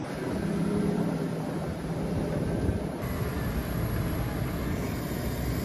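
A Grimme potato harvester and its tractor at work: steady machinery noise over a low engine hum, the sound changing about three seconds in.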